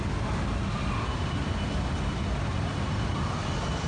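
Steady low rumble of outdoor urban background noise, even throughout, with a few faint thin tones above it.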